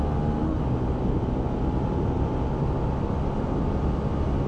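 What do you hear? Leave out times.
Benelli BN125's single-cylinder 125 cc engine running steadily under throttle while the bike is ridden at road speed, with heavy wind rush on the microphone.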